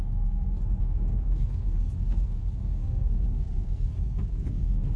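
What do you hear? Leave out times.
A car driving along a road: a steady low rumble of engine and tyre noise.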